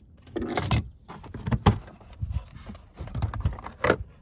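Handling noise: a run of irregular knocks and clatters, loudest about a second in, two seconds in and near the end.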